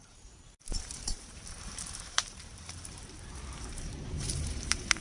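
A leaf-wrapped parcel being handled and turned in a shallow pan over a wood fire: leaf rustling and scraping against the pan, with a few sharp crackles. There is a louder burst of handling noise about a second in.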